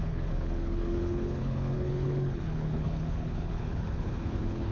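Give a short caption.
2016 GMC Sierra 1500 pickup's engine under full-throttle drag-strip acceleration, heard from inside the cab.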